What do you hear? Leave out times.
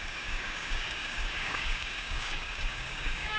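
Street traffic heard from a moving bicycle, with wind buffeting the microphone in a steady low rumble.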